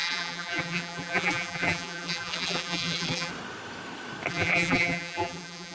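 Handling noise: a short breath out at the very start, then scattered light clicks, taps and scrapes, the sharpest about three seconds in and near five seconds, as the phone is handled and turned.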